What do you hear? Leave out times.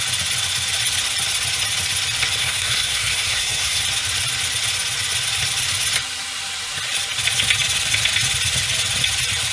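A small handheld power tool running and grinding against a file-steel blade.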